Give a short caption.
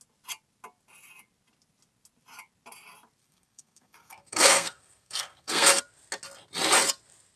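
Triangle file sharpening the teeth of a steel crosscut saw.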